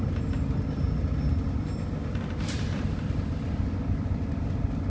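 Volvo B7RLE bus's six-cylinder diesel engine and ZF automatic gearbox heard from inside the passenger saloon, a steady low drone as the bus moves. About two and a half seconds in there is a short, sharp hiss of air from the bus's air system.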